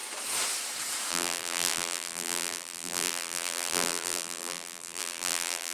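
Plastic packing and bubble wrap crinkling and rustling as they are pulled out of a cardboard box, in irregular bursts over a steady hiss.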